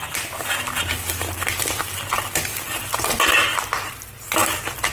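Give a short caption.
Metal spoon stirring flour and a wet milk-and-yogurt mixture into dough in a stainless steel bowl, clinking and scraping against the bowl's side in irregular knocks.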